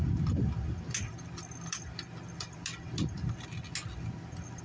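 Small screwdriver working at the plastic gear mechanism behind the face of a 1999 Hasbro Furby, whose motor is jammed. About half a dozen sharp, light clicks come at irregular intervals, over a low rumble in the first second and again about three seconds in.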